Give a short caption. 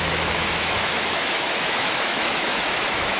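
Steady rush of a rocky mountain creek.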